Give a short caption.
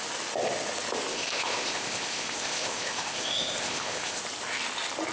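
Masala-coated chicken pieces sizzling as they fry in a pan, stirred with a spatula that scrapes and knocks now and then.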